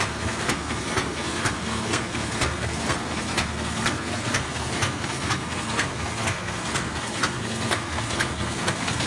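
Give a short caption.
Roll-fed paper bag making machine running at speed.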